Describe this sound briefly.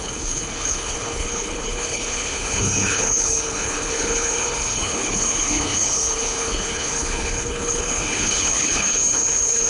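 Gaui X3 electric radio-controlled helicopter flying: a steady high motor whine with a lower rotor hum.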